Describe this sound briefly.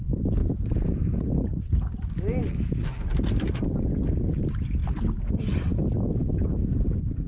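Spinning fishing reel being cranked under heavy load while a hooked fish pulls the rod hard over, a whirring, rasping winding repeated in short spells over a steady low rumble.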